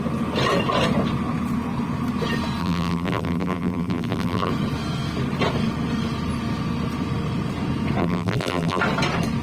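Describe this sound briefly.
Hyundai excavator's diesel engine running steadily.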